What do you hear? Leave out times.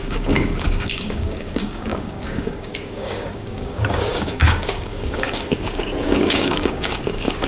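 Close-up eating sounds of rice and fish curry eaten by hand: wet squishing as fingers mix rice and curry on a metal plate, with chewing and mouth smacks. Many short, irregular clicks and smacks come one after another.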